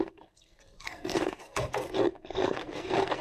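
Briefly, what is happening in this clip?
Close-up crunching of a piece of ice bitten and chewed between the teeth: many sharp, rapid crunches in runs, broken by a few short pauses.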